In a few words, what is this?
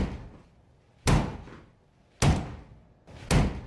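head banging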